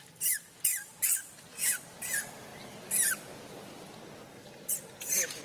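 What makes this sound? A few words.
monkey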